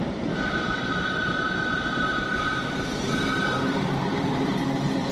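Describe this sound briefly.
Vintage wooden railway carriages rolling past close by, a steady rumble of wheels on rail.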